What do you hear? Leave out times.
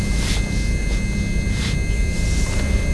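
Low steady drone with a faint high steady tone, over which come four soft brushing sounds of a hand moving across a quilted bedspread.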